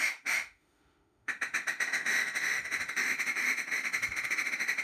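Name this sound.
duck call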